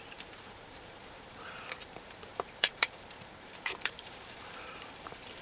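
A few light, sharp clicks of a spoon knocking against a pot or bowl as soup is scooped up to taste, over a faint steady hiss.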